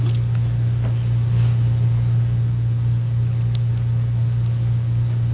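Steady low electrical hum from the sound system, with a few faint clicks and a soft hiss.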